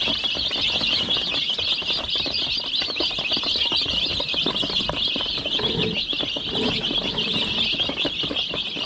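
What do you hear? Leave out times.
A crowd of young chicks peeping continuously, a dense, steady chorus of high cheeps.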